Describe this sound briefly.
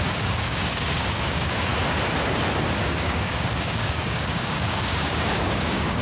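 Sea waves and wind.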